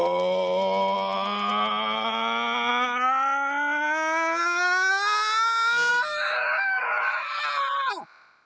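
A man's angry voice in a deliberate vocal exercise, sliding steadily upward from a low tone to a high one over about six and a half seconds, then breaking into a raw scream for about two seconds before dropping sharply in pitch and cutting off.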